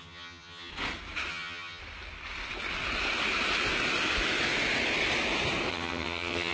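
Rushing water: a splash in a pool throws up spray, with a couple of sharp splashes just after half a second in and then a loud, steady hiss of water from about two and a half seconds in.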